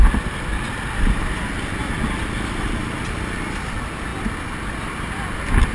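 Steady wind and rolling noise of a bicycle ride through city streets, with sharp knocks: a loud one just after the start, another about a second in, and two close together near the end.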